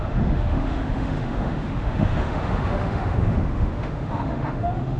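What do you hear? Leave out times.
Street noise on a cobbled town street: a steady low rumble of wind on the microphone and vehicle noise.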